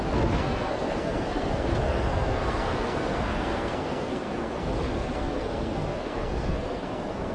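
Sea waves washing onto a beach, a steady surf noise, with wind buffeting the microphone and adding a low rumble.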